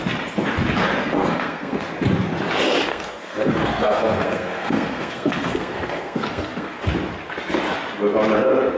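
Footsteps on a hard indoor floor, irregular, with faint low speech in places.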